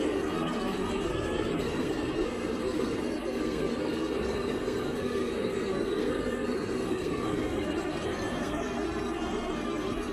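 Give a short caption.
Handheld hair dryer blowing steadily, aimed at a French bulldog's wet coat to dry it after a bath.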